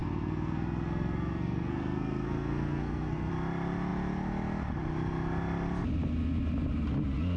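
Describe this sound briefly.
Motorcycle engines running under way, picked up by onboard cameras. The pitch climbs as the bikes accelerate and drops back at gear changes.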